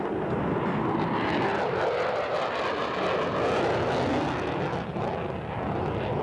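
Loud, steady jet noise from an F-14B Tomcat's twin General Electric F110 turbofans as the fighter flies its display overhead, swelling a little midway.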